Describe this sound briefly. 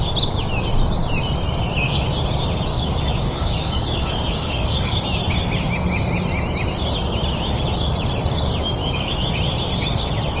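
Many small birds chirping and chattering at once in a dense, continuous chorus, over a steady low background rumble.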